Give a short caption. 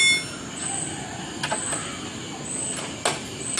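Metal hand tools clinking at a motorcycle's front wheel axle as the axle nut is undone with a ring spanner.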